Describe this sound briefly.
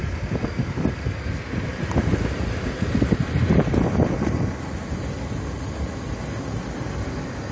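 Wind buffeting the microphone.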